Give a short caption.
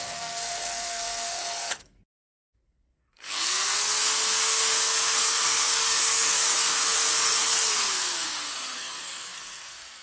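Cordless drill boring the mounting holes into a motorcycle's steel crash bar, in two runs.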